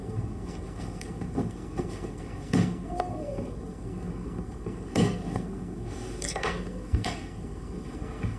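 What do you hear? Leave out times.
A cardboard product box being handled on a table while its seal is cut with a small knife. About half a dozen sharp knocks and taps are heard.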